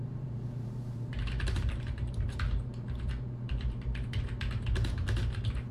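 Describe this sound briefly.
Typing on a computer keyboard.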